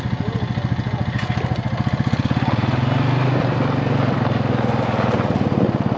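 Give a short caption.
Honda ATV engine running as the quad is ridden, its pitch climbing and falling several times with the throttle.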